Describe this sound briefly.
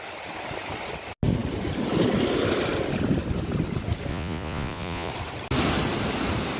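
Small waves washing over shoreline rocks, with wind buffeting the microphone.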